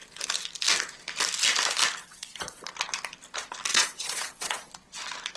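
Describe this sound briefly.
A cat crunching and chewing fish from a glass bowl, in irregular sharp crunches.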